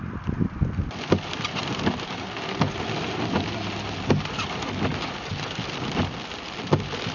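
Gusty wind buffeting at first, then about a second in, heavy storm rain suddenly starts pelting the car's windshield and body. It goes on as a dense, steady hiss with a sharp knock roughly every second, heard from inside the car.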